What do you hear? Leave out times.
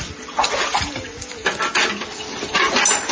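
Hand-digging work in a well shaft: irregular knocks and clanks of tools and metal pans on rock, with stretches of scraping noise between them.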